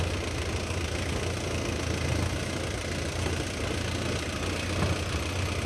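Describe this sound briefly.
A truck's engine running steadily as it drives along a rough dirt track, heard from on board the truck, with a low drone.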